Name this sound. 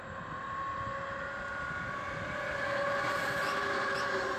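electric locomotive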